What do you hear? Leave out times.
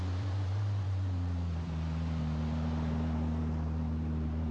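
Yamaha GP1800R SVHO jet ski's supercharged four-stroke engine running under way with water spray hissing off the hull.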